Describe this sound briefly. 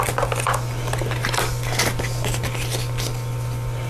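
Paper rustling and crinkling of a cash envelope and a folded bill being handled and worked together.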